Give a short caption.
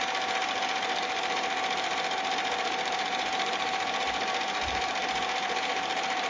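Super 8 film projector running: a steady mechanical whir with a constant tone through it.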